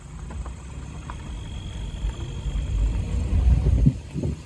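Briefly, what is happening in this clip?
Low engine rumble from a vehicle, swelling a couple of times, with a few sharp clicks or knocks.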